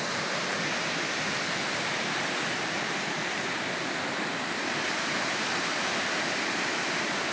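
Waterfall and river rushing with a steady, even noise of falling water.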